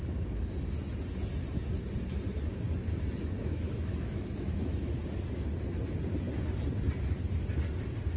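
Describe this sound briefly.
Loaded tank cars of a freight train rolling past close by: a steady rumble of steel wheels with clickety-clack over the rail joints and scattered sharp high clicks and squeaks from the wheels and couplers.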